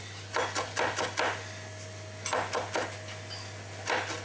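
Kitchen knife chopping a bunched ball of fresh parsley on a chopping board: sharp knocks of the blade striking the board in quick runs of three or four, about ten in all, at the rough-chop stage before the leaves are even in size.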